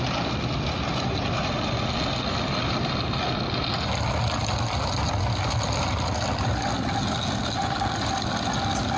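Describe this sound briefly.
Small casters of a wheeled desk rolling over rough asphalt: a steady rumble.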